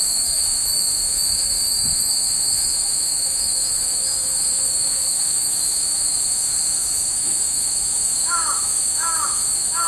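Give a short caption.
Dense, steady drone of summer cicadas.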